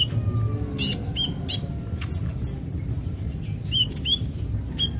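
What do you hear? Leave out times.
Male van Hasselt's sunbird (kolibri ninja) singing: rapid, high, thin chirps and sharp tick notes in irregular bursts throughout.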